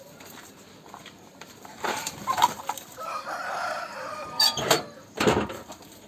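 A rooster crowing once, a drawn-out call of about a second and a half near the middle, with several short sharp sounds before and after it.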